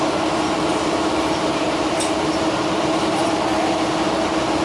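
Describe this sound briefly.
Cabin hum of a New Flyer Xcelsior XD60 articulated bus standing still: its engine idling and ventilation running in a steady drone with a low even tone.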